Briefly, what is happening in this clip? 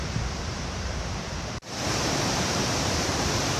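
Water rushing through a river dam's spillway and over the weir below it, a steady even noise.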